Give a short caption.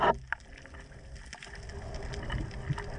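Underwater sound picked up by a camera on a speargun during a freedive: a low murky rumble dotted with scattered crackling clicks.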